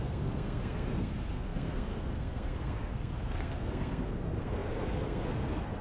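Steady rush of wind buffeting the microphone of a skier's camera while skiing downhill, mixed with the skis sliding over tracked snow.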